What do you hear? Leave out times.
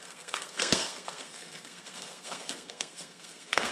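Clear plastic packaging bag crinkling and rustling as it is handled and opened.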